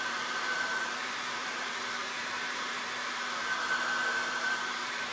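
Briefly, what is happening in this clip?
Handheld hair dryer running steadily, blowing air over wet watercolour paint to dry it, with a steady high whine over the rush of air.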